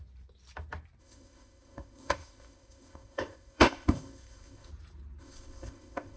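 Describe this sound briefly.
Irregular metal clicks and knocks as an electric starter motor is seated into the aluminium crankcase of a 250 cc ATV engine and its mounting bolts are put in by hand.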